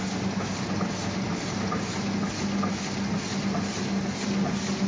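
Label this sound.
printing press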